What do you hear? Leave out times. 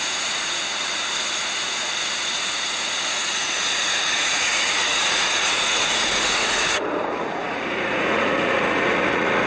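Sullair 185 CFM tow-behind air compressor running, a steady engine hum.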